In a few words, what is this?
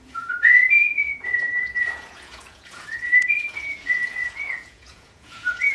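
whistling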